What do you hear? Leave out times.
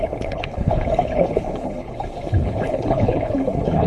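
Scuba diver breathing through a regulator underwater: about four breaths, each a short hiss on the inhale and a longer rush of exhaled bubbles.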